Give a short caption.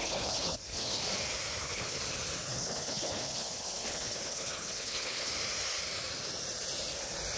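A paintbrush scrubbing a dark coating onto a cast-iron mangle wheel in quick, rapid strokes.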